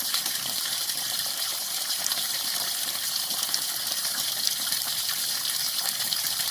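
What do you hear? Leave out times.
A steady stream of water pouring from a plastic pipe and splashing onto rocks into a shallow muddy pool.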